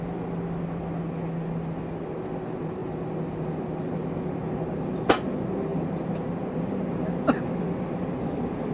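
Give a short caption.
Airbus A320's CFM56-5B turbofan engines heard from inside the cabin, first humming steadily at low thrust.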